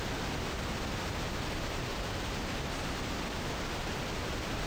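Steady, even background hiss of a recording's noise floor, with no distinct events.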